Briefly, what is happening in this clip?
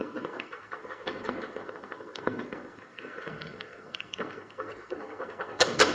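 Close handling on a smartphone's cracked glass back: light, irregular scraping and clicking.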